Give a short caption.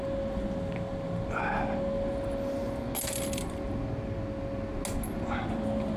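Small metal objects clinking.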